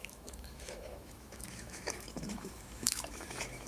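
Close-miked biting and chewing of a boiled Georgian khinkali dumpling: irregular soft mouth sounds and small clicks, with one sharper click about three seconds in.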